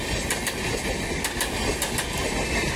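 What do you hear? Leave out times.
Indian Railways passenger coaches rolling past close by at speed, a steady loud rumble with the wheels clattering rapidly over the rail joints.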